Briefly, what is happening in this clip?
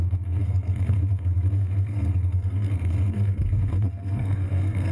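Steady low rumble of road vibration and wind picked up by an action camera mounted on a moving bicycle, with the sound of surrounding city car traffic mixed in.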